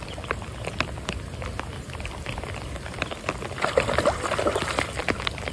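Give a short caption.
Steady rain pattering, many separate drops ticking close by, over the even rush of the creek's flowing water.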